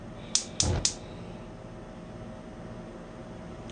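Gas range burner being turned on: the spark igniter clicks three times about a quarter second apart, with a low thump as the burner catches.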